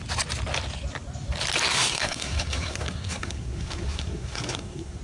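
Dry leaf litter crackling and rustling as a hand picks among the leaves, in scattered bursts with the loudest crunch about one and a half seconds in.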